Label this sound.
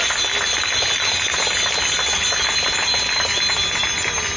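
applause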